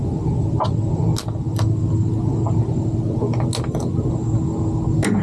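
A steady low engine hum, with a few sharp clicks and taps scattered through it.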